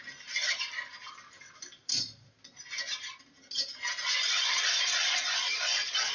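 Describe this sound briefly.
Wire whisk stirring milk into a flour-and-oil white sauce base in a nonstick pot, rattling and scraping against the pan.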